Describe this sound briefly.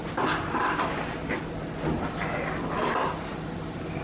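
Scattered light knocks and clinks of kitchen utensils and dishes being handled.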